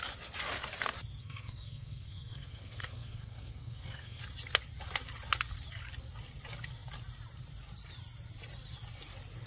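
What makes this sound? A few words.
insects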